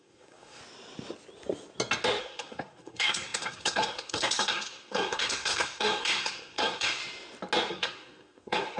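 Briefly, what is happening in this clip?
Irregular metallic clinks and knocks, in quick clusters, from steel bale-trailer frame parts and hardware being handled and fitted together by hand.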